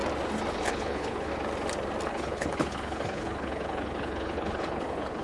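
Vehicle engine running steadily with a low rumble, with a few light clicks.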